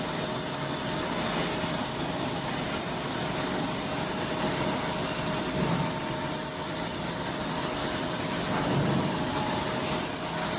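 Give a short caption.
Portable CNC cutting machine's torch cutting through steel plate.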